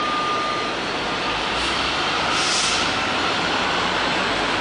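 R188 subway train running away from the station on the elevated 7 line, a steady rumble of wheels and motors. A thin squeal sounds for about the first second, and a short hiss comes a little past the middle.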